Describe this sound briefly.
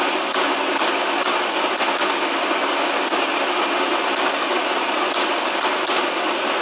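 Laptop keyboard keys being pressed one at a time while a web address is typed: faint, separate clicks at an uneven pace, some in quick pairs.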